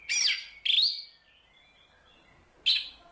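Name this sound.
thrush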